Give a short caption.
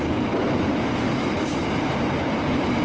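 Container freight train running through at speed, its wagons passing close by with a loud, steady rush of wheels on rail.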